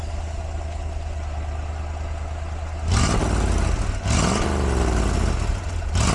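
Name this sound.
car engine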